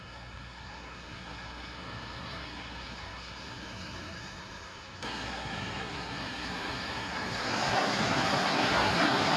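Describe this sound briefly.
Sea surf on a sandy beach.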